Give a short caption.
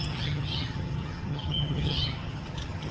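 Small songbirds chirping repeatedly, short quick chirps, some sliding up or down in pitch, over a steady low rumble.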